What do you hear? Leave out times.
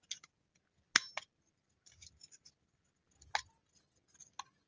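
Scattered light plastic clicks and taps from a Toyota Corolla's grey interior door handle assembly being handled and worked.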